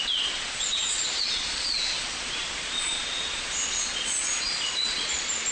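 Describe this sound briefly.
Birds chirping and twittering, many short high calls overlapping throughout, over a faint steady hiss.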